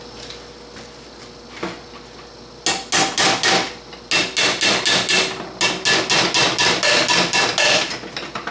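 Hammer tapping on the valve spring retainers of a Chrysler 383 big-block cylinder head to seat the valve keepers: about twenty sharp, ringing metallic taps in three quick runs, starting about two and a half seconds in and ending about seven and a half seconds in.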